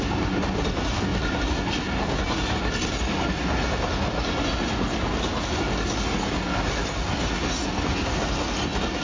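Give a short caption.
Passenger train coaches passing close by: a loud, steady rumble and rush, with the wheels clicking rapidly over the rail joints.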